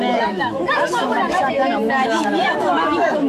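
Several people talking over one another in overlapping, unintelligible chatter.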